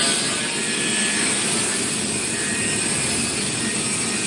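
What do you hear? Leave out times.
Steady background hiss from a call's audio line, with no speech.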